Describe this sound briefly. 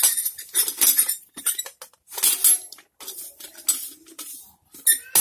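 Brass sev-maker parts clinking and scraping against each other as the perforated disc is fitted into the cylinder and the crank head is handled: a run of irregular metallic clicks and rattles with short pauses between.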